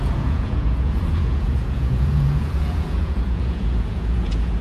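City street ambience: a steady low rumble of road traffic.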